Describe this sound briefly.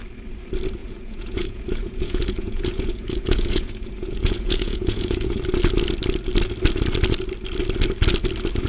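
Mountain bike ridden over a bumpy dirt and stone track, the bike and camera rattling and clattering with every bump, over wind noise and a steady hum.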